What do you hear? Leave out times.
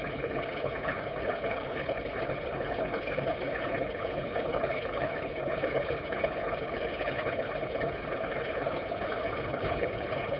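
Steady background hum and hiss with faint scattered clicks from a red fox eating from a dish.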